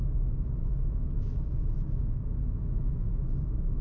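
Steady low rumble of road and engine noise inside the cabin of a Suzuki Ertiga MPV driving along at a constant speed.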